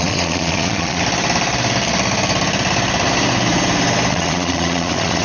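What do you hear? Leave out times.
An engine or motor running steadily, a rough, rapidly pulsing rumble.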